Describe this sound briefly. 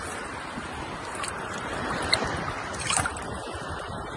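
Ocean waves and surf: a steady rushing of water.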